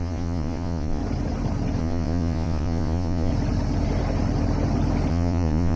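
MacGregor 26X sailboat's outboard motor running steadily as the boat motors along, a low even hum under a steady hiss of wind and water, growing slightly louder.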